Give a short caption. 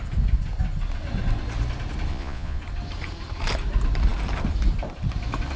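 Off-road 4x4's engine running at low revs as it crawls over rocks, a steady low rumble.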